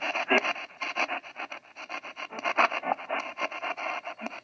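Spirit-box radio sweeping rapidly through AM/FM stations: a choppy, rasping stream of static chopped many times a second, with clipped snatches of broadcast sound.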